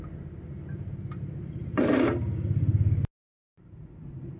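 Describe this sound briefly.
Food frying in hot oil in a pan.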